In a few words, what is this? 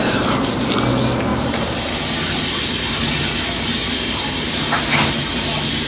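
background noise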